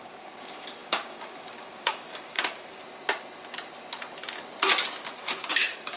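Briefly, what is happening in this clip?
The hinged metal clamping frame of a small vacuum-forming machine being worked open by hand: scattered clicks and clanks.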